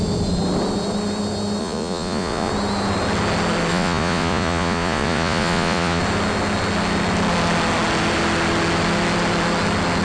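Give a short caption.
F450 quadcopter's electric motors and propellers buzzing loud and close, their pitch stepping up and down as the throttle changes.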